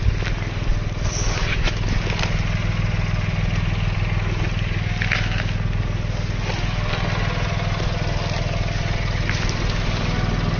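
A steady low rumble, with a few faint cat meows now and then, one near the end falling in pitch.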